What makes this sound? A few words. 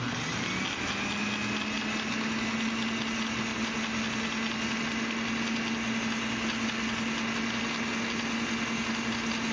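stand mixer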